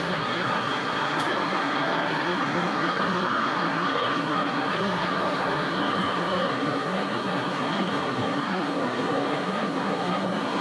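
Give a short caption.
Cabin noise of an Aoimori Railway 701 series electric train running at speed: a steady rumble of wheels on rail with a few steady humming tones from the electric drive.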